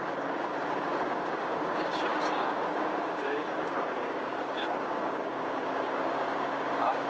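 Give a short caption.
Steady engine drone and tyre noise inside the cabin of a car with a 1.9 diesel engine, driving along a winding road.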